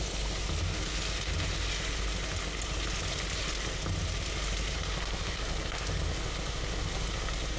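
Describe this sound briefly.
Chopped onion sizzling steadily in hot oil in a non-stick kadai over medium flame, with a few light scrapes and taps of a silicone spatula as it is stirred.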